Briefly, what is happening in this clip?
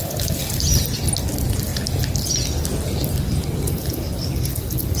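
Marmosets eating banana from a hand: faint soft clicks and smacks of chewing, with a few short high-pitched squeaks.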